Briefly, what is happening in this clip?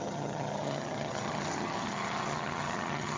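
Lifted mud truck engines running hard through deep water.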